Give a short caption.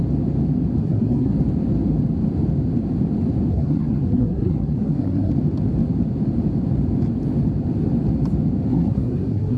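Jet airliner cabin noise during the climb after takeoff: engines and airflow make a steady low rumble that does not change.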